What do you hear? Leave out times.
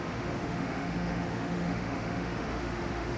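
Nippon Sharyo light rail car standing with its doors open, its air-conditioning and onboard equipment humming steadily.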